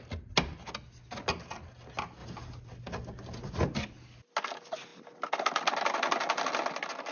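Socket ratchet clicking rapidly and evenly as a 10 mm bolt is backed out, starting about four and a half seconds in. Before that, scattered light clicks and taps of a screwdriver prying plastic Christmas-tree trim darts.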